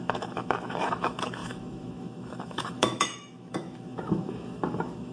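A metal spoon scraping as it spreads chipotle mayonnaise dressing over a tostada, with light clinks of the spoon against a glass dish and the plate. A few sharper clinks come about halfway through.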